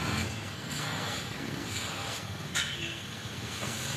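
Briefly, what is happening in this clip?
Street traffic noise from passing motor vehicles, with a few short sharp knocks.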